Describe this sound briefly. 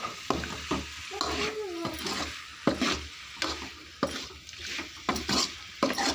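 Mutton pieces sizzling in a large metal kadai while a metal ladle stirs them, scraping and clinking against the pan over a steady frying hiss.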